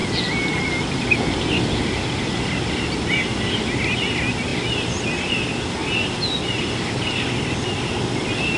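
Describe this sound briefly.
Birds calling over a steady background hiss.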